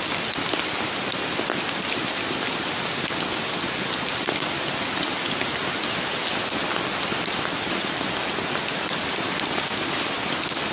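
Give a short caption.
Wood campfire burning with a faint steady hiss and irregular sharp crackles and pops from the logs.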